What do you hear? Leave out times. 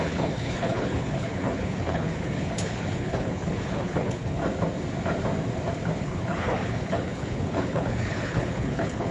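ERP 900 fridge compressor cutter running, spinning a sealed compressor shell against its cutter.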